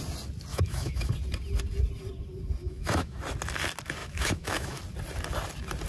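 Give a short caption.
Rustling and crackling of leaves and brush being pushed through or handled.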